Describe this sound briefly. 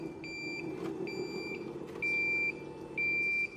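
Tamiya 1/14 Mercedes-Benz Actros 1851 RC truck's sound unit playing a diesel truck engine through its small speaker, the engine swelling and easing again and again as it is throttled.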